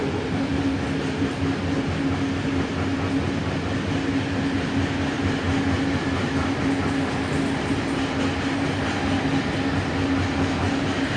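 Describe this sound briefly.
Metro train running, heard from inside the carriage: a steady rumble of the wheels on the track under a constant motor hum.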